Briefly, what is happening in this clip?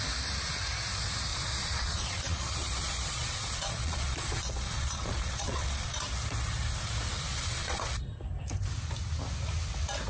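Hands picking holy basil from potted plants.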